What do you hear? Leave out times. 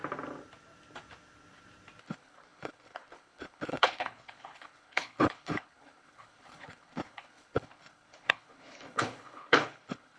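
Irregular sharp plastic clicks and snaps from an HP Compaq Presario CQ61 laptop's plastic palmrest as a plastic pry tool and fingers work along its seam.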